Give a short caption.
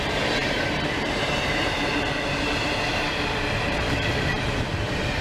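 Double-stack intermodal freight train's container well cars rolling past close by: a steady rumble of steel wheels on the rails, with a thin high wheel squeal wavering in and out.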